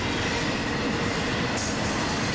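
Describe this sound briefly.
Double-stack intermodal container train of well cars rolling past at track side: a steady rumble and clatter of steel wheels on the rails, with thin high wheel squeals coming and going.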